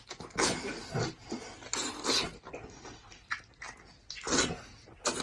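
A person eating saucy braised sheep's head meat with their fingers: wet chewing, lip-smacking and sucking sounds in irregular bursts.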